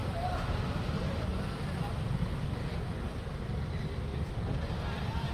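A Mercedes-Benz V-Class van moving off close by, with crowd voices over a steady low rumble.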